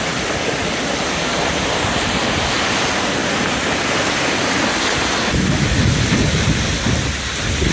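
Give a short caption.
Wind blowing over the microphone.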